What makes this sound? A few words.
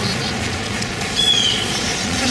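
propane torch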